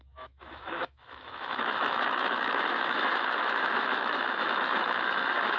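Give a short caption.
Eton portable radio being tuned through the AM band: short choppy snippets of reception broken by silent gaps between tuning steps.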